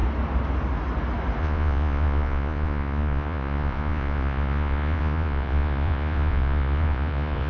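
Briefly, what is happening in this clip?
Steady rumble of dense multi-lane highway traffic heard from a distance, cars and lorries moving slowly in a jam.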